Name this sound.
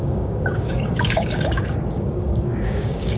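water splashing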